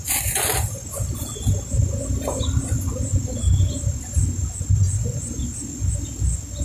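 Insects chirping steadily in the grass, a high buzz pulsing about twice a second, with a brief loud hiss about half a second in.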